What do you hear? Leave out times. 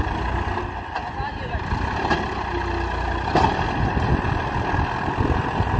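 Massey Ferguson 241 tractor's three-cylinder diesel engine running hard under load as it strains to pull a loaded soil trolley bogged in soft sand.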